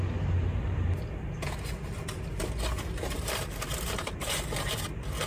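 Paper wrapping crinkling and rustling inside a cardboard takeout box as it is handled, starting about one and a half seconds in, over a low steady hum.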